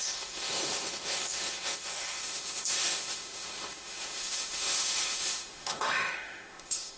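Cooking utensils clinking and scraping against pots and pans, with a light crackling hiss. There is a brief, loud, pitched sound about five and a half seconds in.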